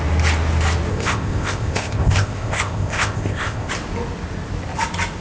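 Hand razor scraping through lathered stubble in quick repeated strokes, about three a second, with a short pause about three and a half seconds in.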